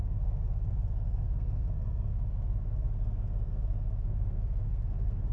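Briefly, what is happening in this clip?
Kenworth T800's Caterpillar C15 diesel idling steadily, heard from inside the cab.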